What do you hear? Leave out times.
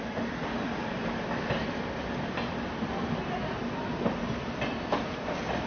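Humsafar-liveried AC passenger coaches of a departing train rolling past, the wheels clicking over rail joints and points over a steady rumble.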